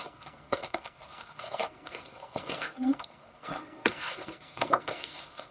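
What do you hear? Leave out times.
Paper and card being handled: soft rustles and scattered light clicks and taps as a spiral-bound notebook with a kraft card cover is picked up, turned and set down on a cutting mat.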